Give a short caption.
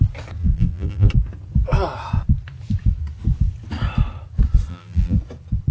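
Fast, low heartbeat-like thudding that runs on without a break, with a few short noisy bursts above it.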